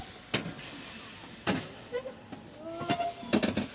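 Scattered sharp knocks and clicks, one about half a second in, one near the middle and a quick cluster near the end, over faint fragments of people's voices.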